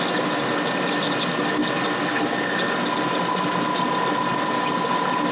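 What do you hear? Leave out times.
Thermomix food processor running steadily at speed 5, its blade mixing a runny cream-and-vanilla cheesecake batter in the bowl.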